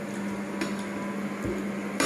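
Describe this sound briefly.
A steady electrical hum runs under a few sharp clinks and taps of plates and a drinking glass on the table.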